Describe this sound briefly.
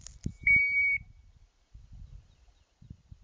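Hunting dog's beeper collar on an English setter sounding in point mode.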